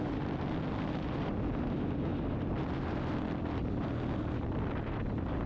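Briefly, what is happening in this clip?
Bored-up Honda CRF single-cylinder trail bike accelerating on the road.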